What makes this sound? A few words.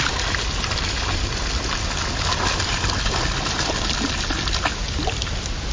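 pouring water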